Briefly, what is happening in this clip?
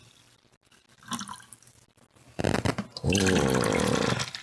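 Liquid poured from a plastic cup through a plastic funnel into a plastic water bottle.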